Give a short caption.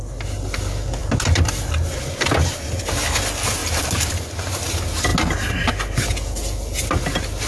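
Low steady hum inside a car cabin.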